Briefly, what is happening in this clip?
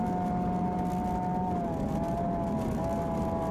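Ford Fiesta 1.6 Sport's four-cylinder petrol engine running hard at steady revs, heard from inside the cabin over constant tyre noise on snow.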